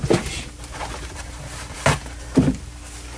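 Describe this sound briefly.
Scattered small knocks and clicks of craft items being handled and set down on a glass craft mat.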